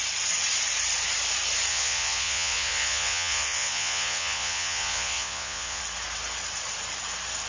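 Steady frying sizzle from a pan of oil with shallots, garlic, shredded chicken and tomato, just after diced potatoes and carrots are tipped in. The sizzle steps down abruptly to a slightly quieter level about five and a half seconds in.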